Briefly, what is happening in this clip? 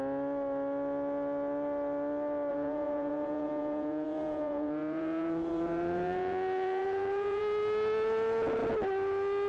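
2014 Kawasaki ZX-10R's inline-four engine through a straight-piped Akrapovic exhaust, running at speed.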